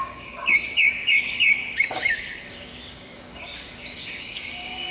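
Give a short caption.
Birds calling in quick repeated chirps and trills, with occasional sharp clinks and knocks.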